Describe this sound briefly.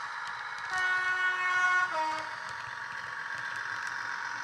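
Sound decoder in a Bachmann Class 158 model train, playing the SWD Class 158 sound file through a pair of small speakers: a steady diesel engine drone.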